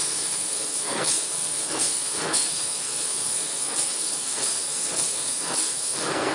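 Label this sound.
spray gun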